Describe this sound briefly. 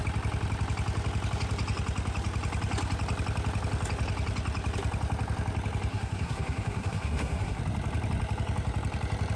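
Two-wheel power tiller's single-cylinder diesel engine running steadily with a fast, even chugging, while the machine is worked through deep, wet paddy mud.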